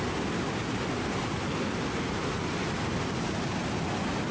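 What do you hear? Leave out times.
Huron River in spring flood, swollen by snowmelt and rain, rushing over rapids as a loud, steady wash of white water.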